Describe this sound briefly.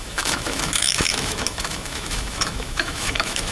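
Ratchet wrench clicking in several runs of quick strokes, with short pauses between, as the bolts of a water pump are snugged up evenly around the pump.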